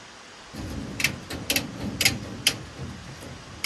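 Fine wire mesh (hardware cloth) being unrolled and handled, with a rough scraping rustle and about five sharp metallic clicks and snaps as the tightly wound roll springs and shifts.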